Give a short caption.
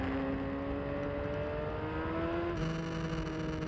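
2004 Yamaha R1's inline-four engine running hard on track, heard from the bike's onboard camera over rushing wind. The engine note dips.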